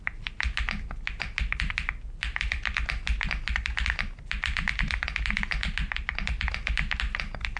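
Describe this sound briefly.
Fast, continuous typing on a Weikav Lucky65 v2 mechanical keyboard with MMD Holy Panda V2 tactile switches, force-break-modded, under SA-profile keycaps.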